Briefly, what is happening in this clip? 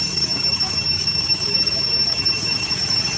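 A steady high-pitched insect drone holding one unchanging pitch, over a low rumble of outdoor background noise.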